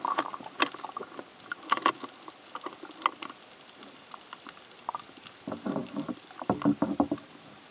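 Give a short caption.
Splash of a woven basket fish trap going over the side of a dugout canoe into the sea.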